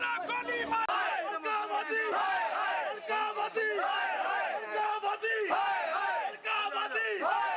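A crowd of men shouting protest slogans together, loud raised voices overlapping, the shouts repeated again and again.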